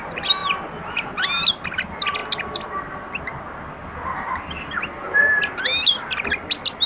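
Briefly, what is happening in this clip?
European goldfinch singing: quick runs of twittering chirps and trills sliding up and down in pitch.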